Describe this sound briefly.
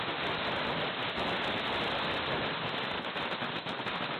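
Firecrackers going off in a loud, dense barrage, the bangs so rapid they merge into one continuous crackle.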